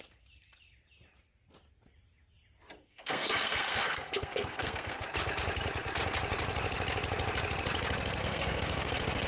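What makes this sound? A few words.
tractor engine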